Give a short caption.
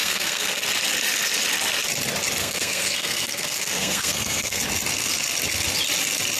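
Light clicks and rustling as a small toy auto rickshaw and its packaging are handled, over a steady faint hiss.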